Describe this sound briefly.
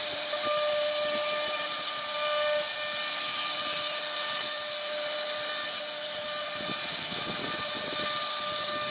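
CNC router spindle running at high speed while its bit carves into a wooden door panel: a steady high whine over the hiss of cutting.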